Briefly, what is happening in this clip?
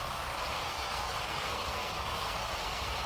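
Long G-scale model train of container-loaded well cars rolling steadily past on garden railroad track, a continuous rolling rumble of many wheels on the rails.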